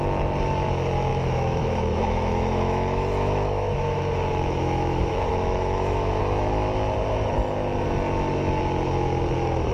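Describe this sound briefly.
KTM 1190 Adventure's V-twin engine through an aftermarket Wings exhaust, heard riding along. Its pitch rises and falls again and again as the rider accelerates and backs off through the bends, over steady wind noise.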